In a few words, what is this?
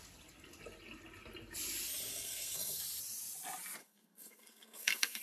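sink water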